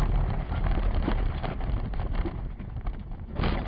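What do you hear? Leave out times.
A car crashing off the road into rough ground, recorded from inside by its dash camera: continuous rumbling with many scattered knocks and rattles.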